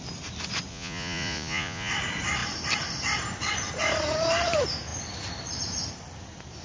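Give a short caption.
A cat meowing several times in short calls that rise and fall in pitch. Between the calls come knocks and rubbing as the cat brushes against the phone, and small birds chirp faintly in the background.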